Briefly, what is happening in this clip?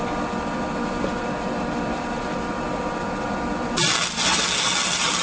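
Lincoln Weld Pack 100 wire-feed welder laying a spot weld on steel pipe: after a steady hum.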